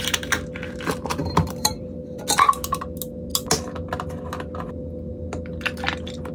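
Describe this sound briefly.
Light clicks and knocks of cups, containers and a bottle being picked up, moved and set down on a hard kitchen countertop.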